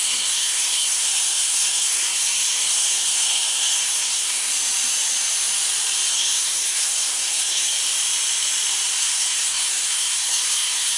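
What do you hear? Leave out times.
Corded electric hair clippers buzzing steadily, the blades shearing hair very short on the side and back of a head.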